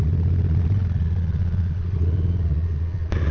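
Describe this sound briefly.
Honda motorcycle engine running at low speed while the bike rolls, heard close from the bike-mounted camera.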